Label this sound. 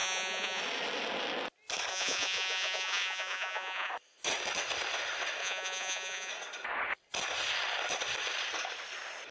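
rocket launcher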